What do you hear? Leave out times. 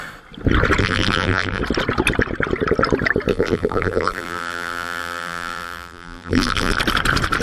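Scuba diver breathing through a regulator underwater.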